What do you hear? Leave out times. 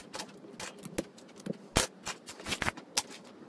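Plastic Lego bricks clicking as small pieces are pressed together and picked out of a loose pile on a wooden tabletop.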